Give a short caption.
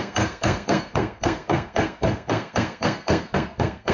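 Ball side of a ball peen hammer rapidly tapping a copper rivet through a steel strip, the rivet head backed on an anvil horn.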